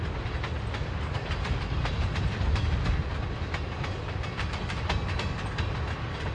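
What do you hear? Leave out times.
Freight train of tank cars with a diesel locomotive rolling past, a steady rumble with wheels ticking over the rail joints.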